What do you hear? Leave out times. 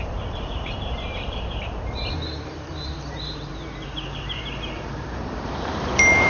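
Rural outdoor ambience with small birds chirping over a low rumble.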